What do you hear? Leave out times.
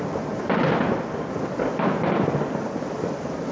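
Aerial fireworks shells bursting: a dozen or so booms at uneven intervals, some in quick pairs, with steady noise between them.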